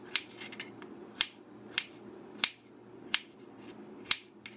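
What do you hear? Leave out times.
Chef's knife slicing strawberries on a cutting board: sharp knocks as the blade meets the board.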